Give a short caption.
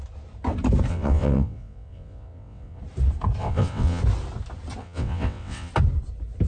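A person moving about and getting up in a van's cab: a seatbelt being released, clothing rustling and things being handled, with a string of knocks and thumps.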